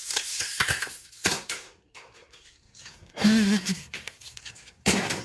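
Plastic compact discs being snapped and broken by hand: a quick run of sharp cracks, then a burst of laughter about three and a half seconds in.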